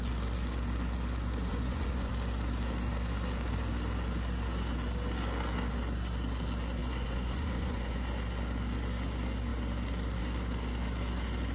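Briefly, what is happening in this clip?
Stick-welding arc crackling and hissing steadily as a bead is run around a steel pipe elbow, over the steady drone of an engine running underneath.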